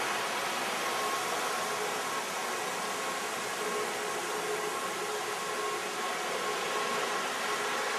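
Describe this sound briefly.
Lionel O-gauge F3 diesel locomotive set running on the layout track: a steady whir with a constant high whine, with no clicks or breaks.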